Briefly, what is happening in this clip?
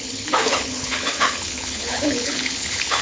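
Food frying and sizzling in a pan while it is stirred, with clinks of a utensil against the pan.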